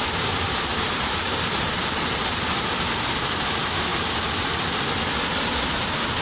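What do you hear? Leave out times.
Waterfall rushing over rock ledges, a steady noise that grows gradually louder, with a steady high hiss above it throughout.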